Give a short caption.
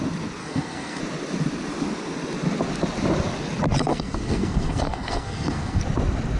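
Sea swell washing and splashing against a rock ledge, with wind buffeting the microphone.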